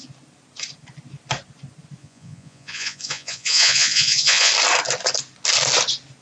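A trading-card pack's wrapper being torn open and crinkled. Faint taps of cards come first, then a crinkling, tearing rustle starts about two and a half seconds in and lasts about three seconds.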